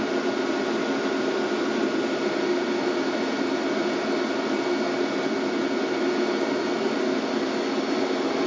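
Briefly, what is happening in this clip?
Steady hum and fan noise from a Centram low-floor tram's onboard equipment, heard from the driver's cab, with a few faint steady whining tones over it; nothing changes or stands out.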